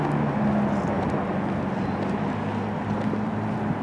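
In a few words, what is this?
vehicle engine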